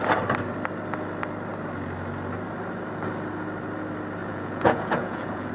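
Backhoe loader's diesel engine running steadily, with light regular ticks about three a second for the first second and a half and a couple of sharp knocks near the end.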